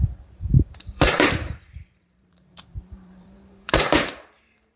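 Two shots from an HDR 50 CO2-powered .50-calibre revolver, sharp cracks about two and a half seconds apart, each with a quick second crack close behind.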